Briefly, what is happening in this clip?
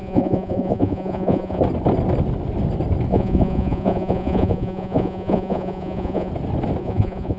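Dirt bike riding over a rough trail: a steady mechanical rumble with frequent knocks and rattles as the bike goes over bumps.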